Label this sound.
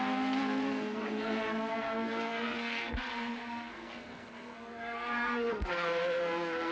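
race car engine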